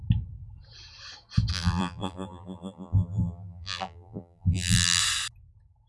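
Close-up mouth and breath noises made right into the microphone: irregular low pops and thumps with crackly clicks, then a long loud hiss about five seconds in.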